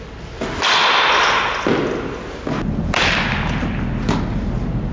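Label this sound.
baseball bat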